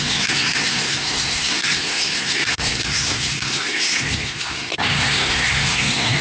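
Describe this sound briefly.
A knife slicing through a rice cake on banana leaves, the blade scraping and crackling against the leaf in many small clicks.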